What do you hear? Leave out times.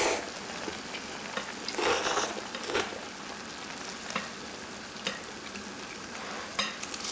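Close-miked slurping of hot instant ramen noodles.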